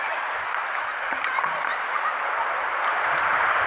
Soundscapes > Urban
Sabado en Praia do Almirante Reis - Madeira, Funchal
Soundscape recording of Rounded Pebble Praia do Almirante Reis - Madeira, Funchal Recorded with a TASCAM DR-40
field-recording, waves, sea, coast, beach, people, madeira